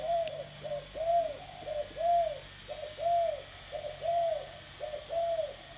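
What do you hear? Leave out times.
Caged spotted dove cooing.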